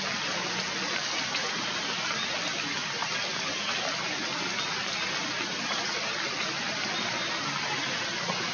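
Steady hiss of rain falling on forest foliage, with a couple of sharp ticks near the end.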